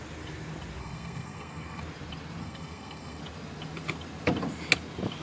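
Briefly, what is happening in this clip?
A few sharp knocks and thumps from the pickup's door and cab interior being handled, over a steady low hum.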